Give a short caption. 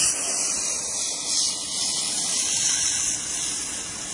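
Steady hiss of a fire hose's water jet over a burning building.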